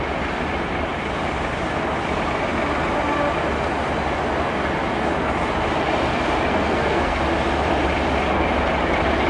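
Class 37 diesel locomotive, with its English Electric V12 engine, running slowly into the platform: a steady low engine drone that grows gradually louder as it draws near.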